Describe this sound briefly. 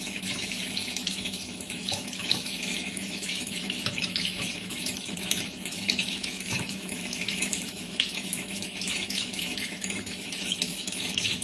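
Thin stream of water running steadily from a pull-down kitchen faucet into a steel sink, with a steady low hum underneath and a few faint clicks.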